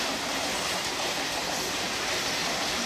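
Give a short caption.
Mumbai suburban electric multiple unit (EMU) local train running past at close range: a loud, steady noise of its wheels and coaches on the track.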